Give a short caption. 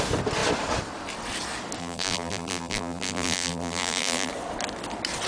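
Handling noise: irregular clicks and taps with bursts of rustling as paper packets, booklets, a needle tin and scissors are picked up and shifted about.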